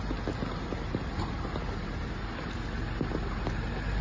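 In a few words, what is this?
car engine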